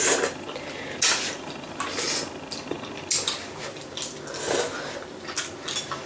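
Noodles slurped from bowls in several short bursts, with a few sharp clicks of chopsticks against the bowls; two of the clicks are the loudest sounds.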